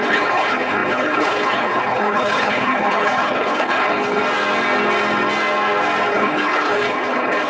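Full peal of swinging church bells, six bronze bells tuned A♭, c, e♭, f, g and b♭, striking over one another in a dense, steady wash of ringing. This is the ringing-in that calls the parish to Sunday high mass.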